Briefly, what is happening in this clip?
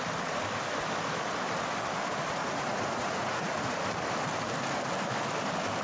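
Creek water running, a steady rushing that grows gradually louder.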